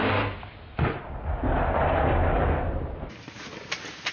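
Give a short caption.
Shot from a PSE Carbon Air compound bow at a group of aoudad.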